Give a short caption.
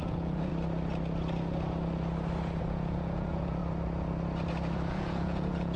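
Motorcycle engine running at a steady cruise, a constant low hum, with wind and road noise and a few brief rushes of louder noise.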